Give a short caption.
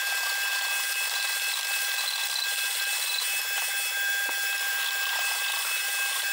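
Hand file scraping back and forth along the edge of a wooden block, in repeated rasping strokes.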